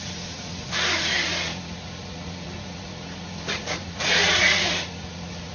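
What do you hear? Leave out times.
Faucet test bench running with a steady machine hum and a few fixed tones, broken by sharp hisses.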